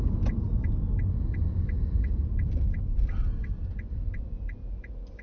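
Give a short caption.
Car cabin with a steady low engine and road rumble.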